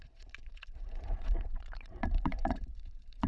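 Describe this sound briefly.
Water heard underwater through a camera housing: a steady muffled wash with scattered small clicks.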